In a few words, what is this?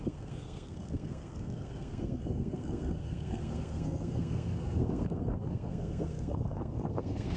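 motorcycle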